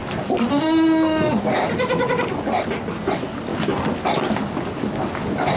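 Miniature goats bleating: one long, steady bleat about half a second in, then a shorter, higher, quavering bleat just after it.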